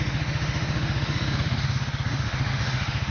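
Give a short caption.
Off-road vehicle engine idling nearby with a rapid, even putter.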